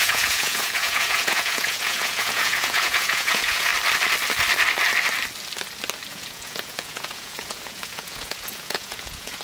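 Popcorn popping fast inside a foil stovetop popcorn pan held over a wood fire: a dense, rain-like patter of pops and sizzling. About five and a half seconds in it suddenly thins out to sparser, quieter pops and crackles.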